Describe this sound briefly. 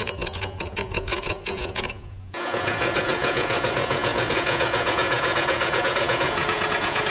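Milling machine face-milling the rusty vise body.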